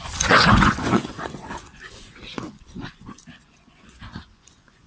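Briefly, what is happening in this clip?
A puppy and a larger dog play-fighting, making short dog noises.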